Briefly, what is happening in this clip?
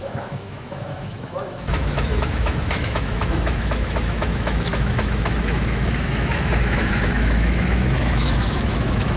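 Outdoor field sound.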